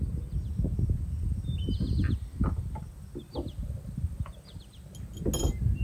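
Small birds chirping in short, scattered calls over a low steady rumble, with a brief clink near the end.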